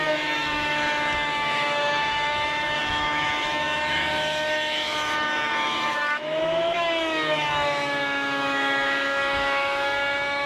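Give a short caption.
Portable benchtop thickness planer running with a steady high whine as it cuts a rough pine post with nicked, worn blades.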